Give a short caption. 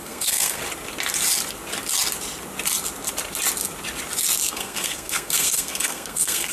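Paper wrappers being peeled and torn off cone ice creams by hand.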